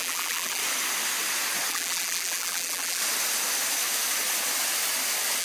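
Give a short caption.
Water of a rocky jungle stream rushing over the rocks: a steady, dense hiss.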